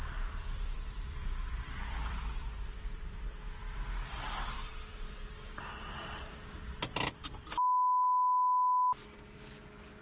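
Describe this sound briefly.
Cab sound of a 1991 VW Caddy 1.6 turbodiesel coasting to a stop after engine failure.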